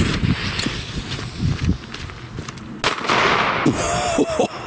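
Lit fuse of a red Corsair category 2 firecracker fizzing for about three seconds, then one sharp, very loud bang with a lot of punch ("richtig druckvoll").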